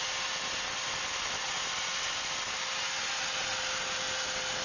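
A power tool running continuously: an even whirring noise with a steady hum that does not change.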